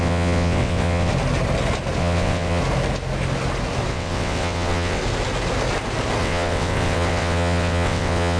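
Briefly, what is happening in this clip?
Farm tractor engine running under load while its front-mounted snow blower churns and throws snow: a steady low engine drone under a constant rushing hiss.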